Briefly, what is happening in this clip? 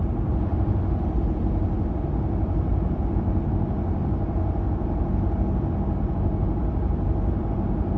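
Car cruising at highway speed, heard from inside the cabin: a steady, unchanging drone of engine and road noise.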